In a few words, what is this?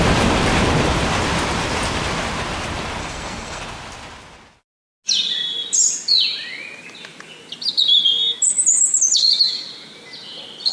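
birds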